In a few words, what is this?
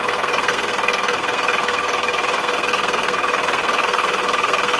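fire engine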